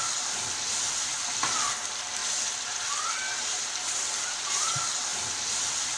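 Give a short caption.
Hilsa fish pieces frying in hot oil in a karahi, a steady sizzle, with the metal spatula scraping and knocking against the pan now and then as the pieces are turned.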